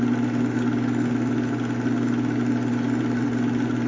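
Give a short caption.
Steady hum with hiss and no break or change: the running noise of a film projector playing back a silent reel.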